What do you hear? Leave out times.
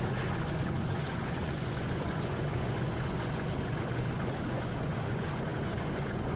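English Electric Class 37 diesel locomotive hauling a passenger train at speed, heard from an open carriage window with its engine working hard.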